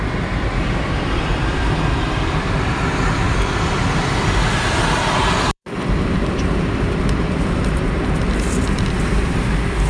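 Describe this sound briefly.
Steady road noise inside a moving car's cabin at highway speed: a low rumble of engine and tyres with wind hiss.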